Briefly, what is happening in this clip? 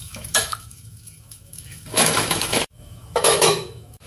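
A metal utensil stirring a pot of boiling baby octopus, clinking and scraping against the metal pot in short bursts over a steady bubbling hiss.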